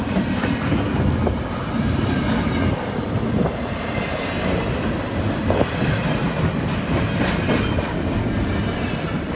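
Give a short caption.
Double-stack intermodal well cars of a freight train rolling past: a steady rumble of steel wheels on the rails with the clickety-clack of trucks passing over the track.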